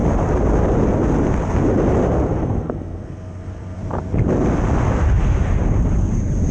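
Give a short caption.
Wind buffeting the microphone of a camera on a moving motorboat, over the rush of water along the hull.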